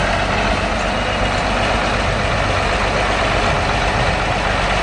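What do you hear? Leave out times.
Allis Chalmers 7060 tractor's 7.0L six-cylinder turbo diesel engine running steadily.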